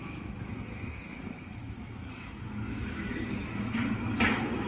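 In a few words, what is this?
hammer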